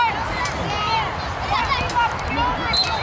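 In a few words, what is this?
crowd voices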